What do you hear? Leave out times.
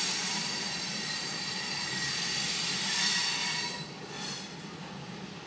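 Freight train cars rolling past, heard from inside a car, with steel wheels squealing.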